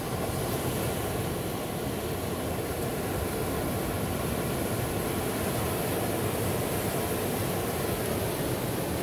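Ocean surf: a steady, continuous wash of breaking waves, with no single crash standing out.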